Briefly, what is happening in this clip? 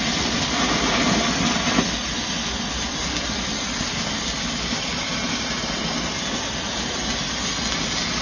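Hand-held red Bengal light (Weco Zauber Lichter) burning with a steady hiss and sizzle as it throws off sparks.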